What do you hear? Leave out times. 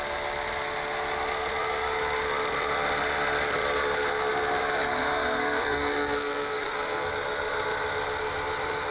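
Radio-controlled scale JetRanger helicopter hovering and manoeuvring low, its motor and rotor whining steadily.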